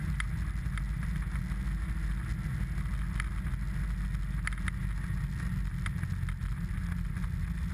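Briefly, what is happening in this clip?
Steady wind rumble on the microphone of a camera moving fast down a packed snow trail behind a sled, with scattered small clicks and knocks from the ride.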